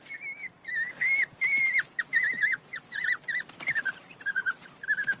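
African wild dogs twittering: a rapid series of short, high, wavering squeals, a little lower toward the end, the bird-like distress and submission calls of a wild dog under attack from another.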